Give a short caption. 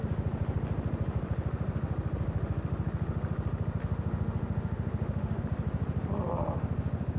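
An engine running steadily at one speed, a constant low drone.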